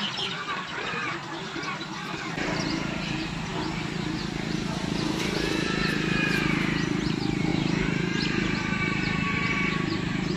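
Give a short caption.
Small birds chirping and calling in short, repeated phrases.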